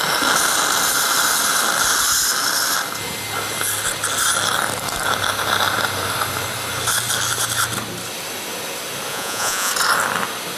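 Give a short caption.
Surgical suction hissing in irregular bursts during dental implant surgery.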